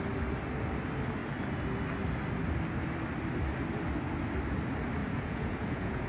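Steady rushing of a waterfall, mixed with wind buffeting the microphone.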